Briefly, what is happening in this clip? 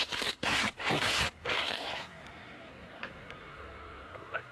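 Handling noise: a hand fumbling against the camera and its microphone.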